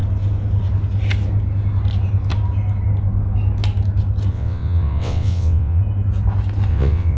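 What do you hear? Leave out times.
Paper rustling and crisp crinkles as a small printed manual is handled and its pages are flipped, in many short irregular bursts over a steady low hum.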